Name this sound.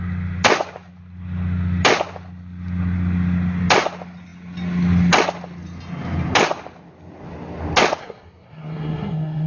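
pistol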